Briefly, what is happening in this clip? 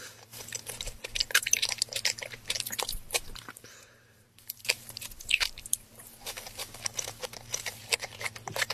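Close-miked chewing of raw tuna, with dense short mouth clicks and smacks over a steady low hum.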